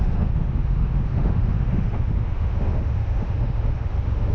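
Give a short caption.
Triumph Bobber's 1200 cc parallel-twin coming off the throttle as the bike slows.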